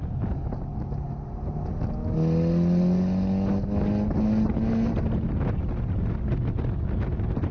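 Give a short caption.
Mitsubishi Lancer Evolution IX MR's turbocharged four-cylinder engine heard from inside the cabin over steady wind and road rumble.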